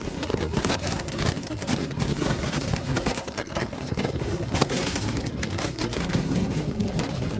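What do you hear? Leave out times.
Wind blowing across the microphone: a loud, uneven rushing noise that rises and falls in gusts.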